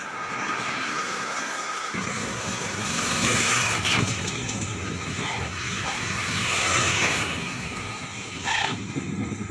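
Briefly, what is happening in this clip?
Motor traffic passing on a highway.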